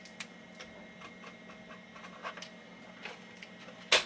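Light, scattered ticks and taps of a Sharpie marker writing on and being capped against a Commodore 64's plastic breadbin case, then the case being handled, over a faint steady hum.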